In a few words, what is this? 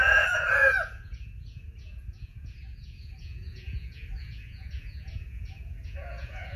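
rooster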